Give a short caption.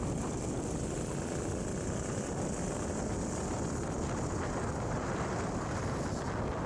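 Steady wind rush on the microphone of a camera riding on a moving vehicle, with engine and road noise underneath.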